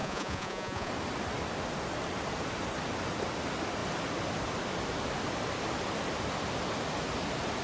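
Sagana River rushing over rapids: a steady, even rush of white water.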